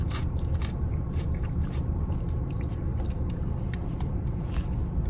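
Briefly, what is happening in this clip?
Close-up chewing of a sub sandwich, with many short wet mouth clicks, over a steady low hum in a car cabin.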